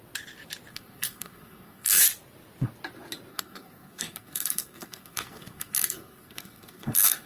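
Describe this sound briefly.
Socket ratchet turning the bottom bolt of a Fox Float fork's lower leg, heard as short runs of quick ratchet clicks and metal taps, with separate sharp knocks from handling the fork.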